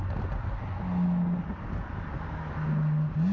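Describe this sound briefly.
BMW Z4 Coupe 3.0si's N52 3.0-litre naturally aspirated straight-six running under way. The engine note falls and climbs with the revs.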